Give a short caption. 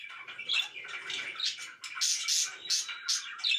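Caged budgerigars chattering and warbling without pause.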